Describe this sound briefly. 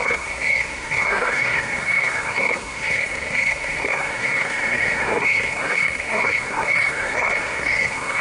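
Chorus of pond frogs, many short calls each dropping in pitch, overlapping one another, over a steady, rapidly pulsing high trill.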